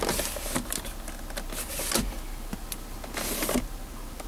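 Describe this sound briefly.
Plastic sliding and clicking from a minivan's center-console roll-top cover being handled.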